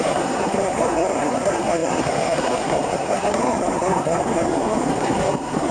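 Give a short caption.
Drilling rig machinery running loudly as heard up in the derrick: a steady mechanical din.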